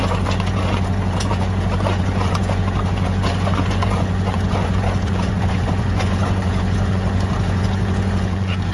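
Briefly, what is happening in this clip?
Tractor engine running steadily as it drives a PTO post-hole auger boring into clay soil.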